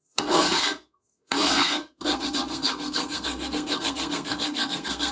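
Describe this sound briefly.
A flat hand file scraping across the cast metal frame of a Fehlmann arbor press in quick, rhythmic back-and-forth strokes, dressing the rough casting surfaces.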